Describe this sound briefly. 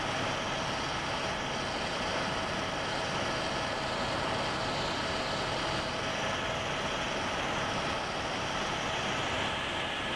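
Helicopter in flight heard from inside the cabin: a loud, steady drone of engine and rotor with a constant whine running over it.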